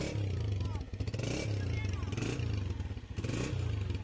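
Honda CG125 motorcycle's single-cylinder four-stroke engine running, its pitch rising and falling about once a second as the throttle is blipped.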